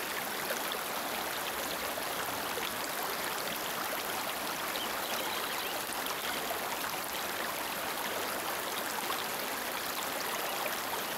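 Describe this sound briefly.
Steady, even rushing of flowing water, like a stream, with no change over the whole stretch.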